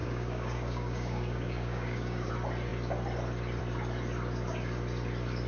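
Aquarium equipment running: a steady low hum, with water trickling and small drips.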